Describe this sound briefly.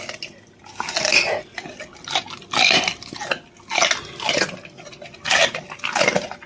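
Husky crunching and chewing a carrot.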